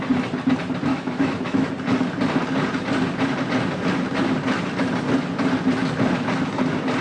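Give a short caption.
Caterpillar backhoe loader's diesel engine running at a steady pitch, with a dense, continuous rattling clatter as the boom and bucket work the pavement to break up the driveway.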